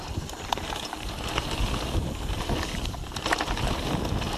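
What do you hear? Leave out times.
Mountain bike riding fast down dirt singletrack: heavy wind buffeting on the microphone and tyre rumble over the trail, with scattered clicks and rattles from the bike as it goes over bumps.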